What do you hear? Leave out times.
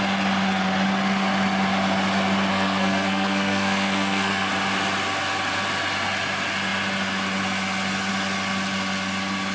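John Deere 6145R tractor's six-cylinder diesel running steadily under load while its KUHN rear disc mower spins, cutting grass.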